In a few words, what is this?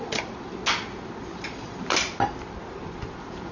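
cleaver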